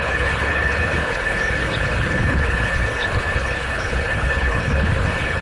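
F-4EJ Kai Phantom II jets' twin J79 turbojets running at low power as the jets taxi: a steady high whine over a low rumble. The sound cuts out for an instant near the end and comes back louder.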